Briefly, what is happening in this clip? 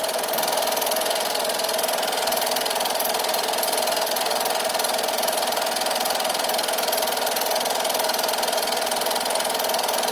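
8mm film projector running: a steady mechanical whir with a constant hum.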